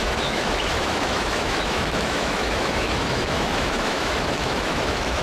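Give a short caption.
Steady rain falling on a river, an even hiss of rain on the water with the river's flow beneath it.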